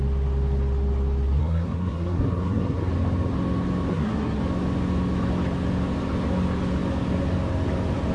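A boat's outboard engine running steadily under way. About one and a half seconds in its note steps up in pitch as the throttle is opened, then it holds a higher, even drone.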